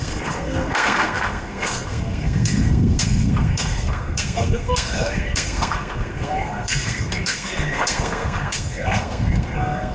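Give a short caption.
Open-air market ambience: indistinct voices of people around the stalls, a low rumble that comes and goes, and scattered sharp clicks and knocks.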